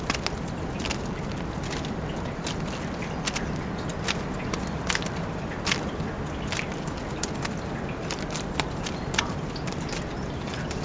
Gabre, France - Melting snow
Melting snow on leaves with wind, Zoom H6